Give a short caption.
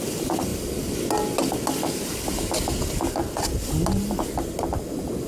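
Perforated metal ladle scraping and clinking against an aluminium pan while stirring chopped onions, tomatoes and green chillies frying in oil, an irregular run of sharp clicks and scrapes.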